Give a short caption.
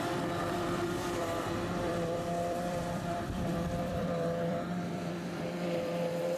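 Tractor engines under load with a trailed JF forage harvester chopping and blowing grass, making a steady engine sound with several held whining tones.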